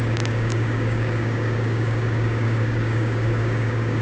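Cockpit drone of a Diamond DA40 light aircraft in flight: the single piston engine and propeller running at a steady cruise setting, an even low hum with airflow noise. A couple of faint clicks come just after the start.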